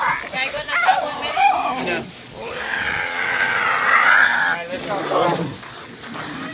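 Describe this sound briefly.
Lion and tiger cubs calling.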